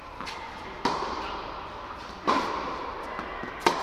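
Tennis ball struck by rackets and bouncing during a rally on an indoor hard court: three sharp pops about a second and a half apart, each ringing on in the echo of the large hall.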